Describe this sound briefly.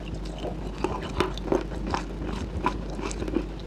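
Close-miked bites and chewing of a coated cheesecake-style dessert bar: a dense, irregular run of sharp crackly crunches and wet mouth clicks. A steady low hum runs underneath.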